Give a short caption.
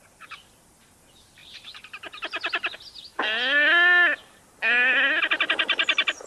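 Red-necked grebes calling in their courtship display.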